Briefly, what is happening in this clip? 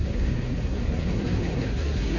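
Air horn of a diesel freight locomotive sounding for a grade crossing: a short blast.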